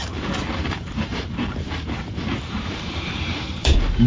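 Several people chewing Pringles potato crisps with mouths closed, faint irregular crunching, and one sharp knock near the end.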